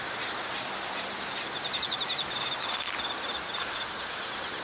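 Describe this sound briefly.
Insects trilling in a field.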